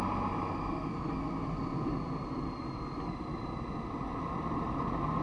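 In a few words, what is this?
vehicle engine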